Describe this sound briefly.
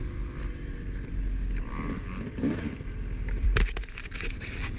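2007 Yamaha YZ250's single-cylinder two-stroke engine running under the rider with heavy wind rush on the microphone, easing off as the bike slows to a stop.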